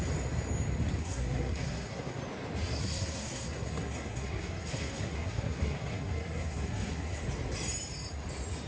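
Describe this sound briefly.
Continuous welded rail train of rack cars loaded with steel rails rolling past: a steady rumble of wheels on the track with high wheel squeals now and then.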